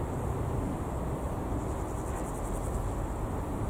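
Steady low rumble of a distant Lufthansa Airbus A340-600 on approach. About two seconds in, an insect chirps high above it in quick, even pulses.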